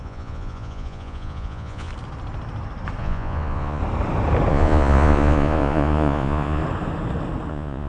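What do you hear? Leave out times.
A motor vehicle passing by.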